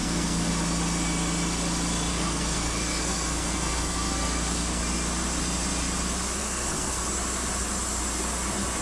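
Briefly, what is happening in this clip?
Gas engine of an EZ Boardwalk 40 bandsaw mill running steadily under load while the band blade saws along a log, the saw head pushed by hand down the track.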